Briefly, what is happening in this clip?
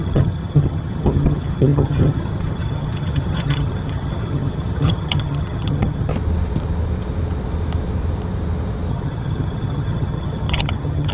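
A steady low hum.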